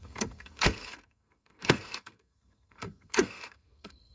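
Milwaukee cordless nailer firing nails into wooden blocking between floor joists: a string of sharp shots, the three loudest about a second apart, with lighter mechanical clicks between.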